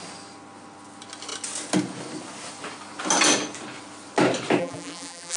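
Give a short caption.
A few scattered metal clinks and knocks.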